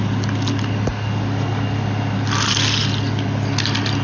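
Toy trains being handled on a wooden railway layout: a sharp click about a second in, a brief scraping rustle a little before three seconds, and small clicks near the end, over a steady low hum.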